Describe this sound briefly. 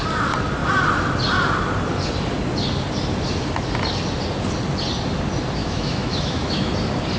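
Small birds chirping continuously in quick, high notes.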